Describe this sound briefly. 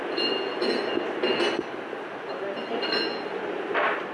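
Indistinct murmur of voices with scattered clinks and knocks, as of goods being handled.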